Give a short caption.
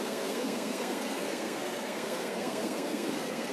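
Swimming pool water splashing and sloshing in a steady wash.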